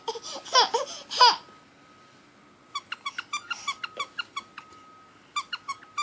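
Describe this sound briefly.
An 8.5-month-old baby squealing and babbling in high, sliding calls.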